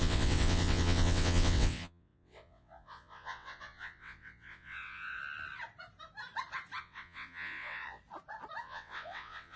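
A loud burst of rapid-fire clatter like automatic gunfire, lasting about two seconds, then a stretch of clucking, chicken-like calls.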